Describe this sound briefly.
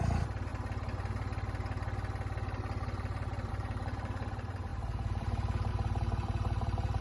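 A motor running steadily with a low hum.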